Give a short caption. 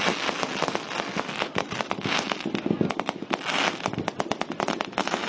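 Fireworks display: a continuous barrage of bangs from aerial shells and rockets, with several waves of dense crackling.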